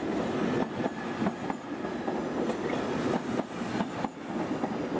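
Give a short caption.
SNCB double-deck passenger coaches rolling past: a loud, steady rumble of steel wheels on rail, with many clicks as the wheels cross rail joints.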